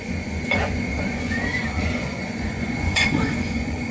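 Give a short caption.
Kitchen clatter around an empty aluminium kadai heating on a gas burner: sharp metallic clinks and knocks of cookware, scattered irregularly over a steady low hum.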